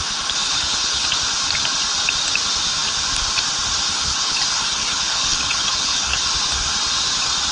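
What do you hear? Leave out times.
Waterfall pouring steadily, a constant rushing of falling and flowing water with scattered small splashes of water hitting.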